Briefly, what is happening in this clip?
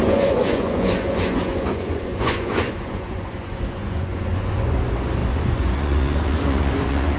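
Electric suburban passenger train passing close by, its wheels clattering with sharp clicks over rail joints and pointwork.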